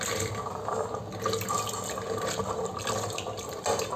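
Wet, soaked chickpeas tipped and pushed by hand from a steel container into a stainless steel pressure cooker, pattering and clicking onto the metal base, with one sharper knock just before the end.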